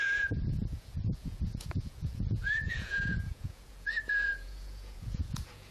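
A person whistling three short notes about a second and a half apart, each rising quickly and then held, to call a dog. Dull low thuds sound underneath.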